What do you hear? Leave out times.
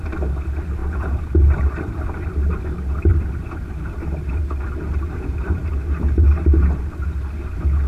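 Wind buffeting the microphone with a fluctuating low rumble, over water rushing along the hull of a Thistle sailing dinghy under way.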